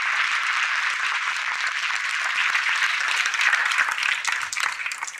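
Large audience applauding: dense, steady clapping that thins out to scattered single claps near the end.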